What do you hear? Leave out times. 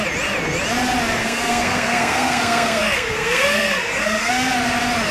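ZMR250 quadcopter's brushless motors and propellers whining, the pitch rising and falling constantly with the throttle, over a rush of wind, heard from a camera on board the drone.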